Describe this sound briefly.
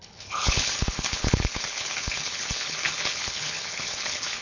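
Whole spice-rubbed fish sizzling in hot oil on a flat tawa.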